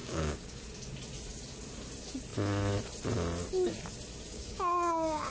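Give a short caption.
A baby blowing wet raspberries with her lips, her 'fart noises'.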